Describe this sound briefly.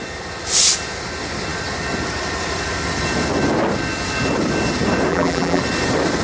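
Diesel locomotive air horn sounding for a grade crossing over the rumble of two BNSF diesel locomotives, a GP39 and an AC4400CW, rolling past.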